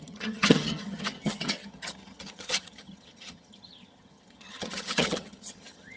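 Scattered light clicks and rustling, with a sharper knock just under half a second in and a quick cluster of clicks near the end.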